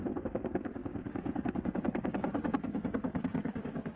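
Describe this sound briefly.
Tandem-rotor Chinook helicopter, a Columbia Model 234 LR, with its rotor blades beating in a fast, even train of low thuds.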